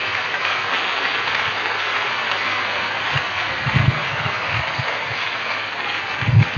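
Audience applauding steadily, with two short low thumps about four and six and a half seconds in.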